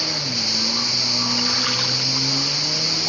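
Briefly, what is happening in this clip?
Yamaha SuperJet stand-up jet ski's two-stroke twin engine revving up and down as it carves turns.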